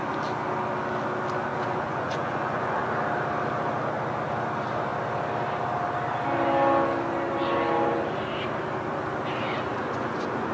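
Approaching diesel freight train still out of sight, giving a steady rumble. A multi-note locomotive horn chord sounds for about two seconds, starting about six and a half seconds in.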